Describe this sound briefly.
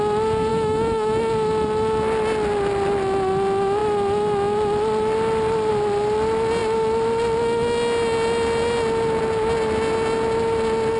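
Mini FPV quadcopter's electric motors and propellers whining steadily at one strong pitch, which wavers gently up and down with the throttle, heard from the onboard camera.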